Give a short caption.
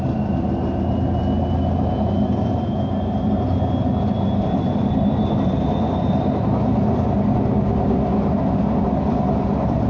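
Inside a Bombardier Incentro tram running between stops: a steady rumble of wheels on rail and running gear.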